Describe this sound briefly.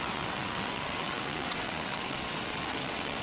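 Heavy-haulage vehicle's diesel engine running steadily at low speed, a continuous, even engine noise with no sudden changes.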